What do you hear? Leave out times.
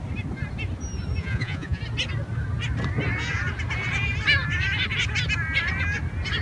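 A large flock of seabirds calling over the water.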